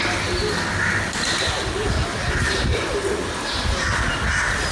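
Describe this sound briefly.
Street birds calling: crows cawing repeatedly, with pigeons cooing, over an intermittent low rumble on the microphone.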